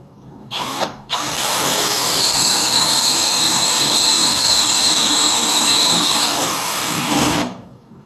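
Bosch GSB 18V-50 brushless cordless drill in its low-speed gear, boring through a wooden board with a large auger bit: a short blip of the trigger about half a second in, then a steady motor whine for about six seconds that dips slightly near the end and stops. In low gear the drill has the torque to cut without the bit binding.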